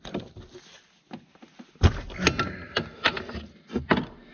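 Half-inch-drive ratchet and 21 mm socket working a tight fill plug on a Yamaha Viking's front differential: scattered metallic clicks and knocks, the loudest about two seconds in.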